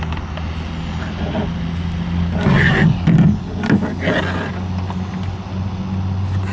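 A steady low hum runs throughout and stops abruptly at the end. Around the middle come several clicks and knocks as a coax cable is handled and plugged into the spectrum analyzer.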